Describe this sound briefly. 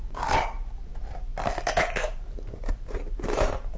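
Close, loud eating sounds: crunchy bites and chewing, including bites into a whole raw carrot, in a series of sharp crunches.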